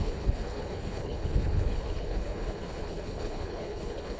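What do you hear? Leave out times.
Low, gusting rumble of wind on the microphone while cycling, swelling and fading.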